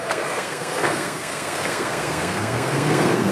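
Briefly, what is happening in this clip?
Land Rover Defender 90 P300's turbocharged four-cylinder petrol engine working under load as the vehicle drives through a flooded, muddy rut. The engine note rises and falls several times, over the rush of water and mud churned by the tyres.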